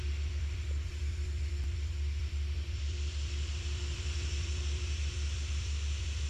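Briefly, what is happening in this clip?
Steady low engine rumble with a steady hum above it, typical of an idling train engine.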